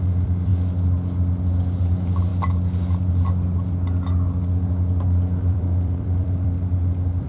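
A cat eating wet food from a bowl: small wet chewing and licking clicks, a few at a time, over a steady low mechanical hum.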